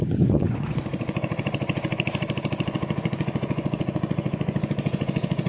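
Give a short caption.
An engine running steadily at an even speed.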